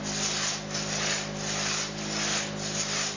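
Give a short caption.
Long one-man crosscut saw being pulled and pushed rapidly through a thick log.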